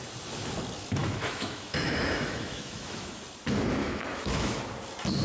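BMX bike riding a plywood mini ramp: tyres rolling on the wood, with several thumps and knocks as the bike hits the ramp, the loudest about one and a half, three and a half and five seconds in.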